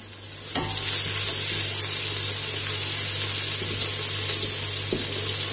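Sliced onions, ginger-garlic paste and green chilies frying in oil in a stainless steel pressure cooker: a steady sizzle that comes up about half a second in. A wooden spatula stirs through it, knocking lightly against the pot now and then.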